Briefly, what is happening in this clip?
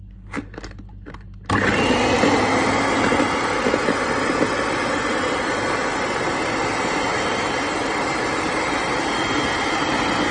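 A few light clicks.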